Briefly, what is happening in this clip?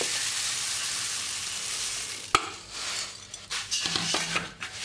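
Puffed rice poured into a stainless steel bowl.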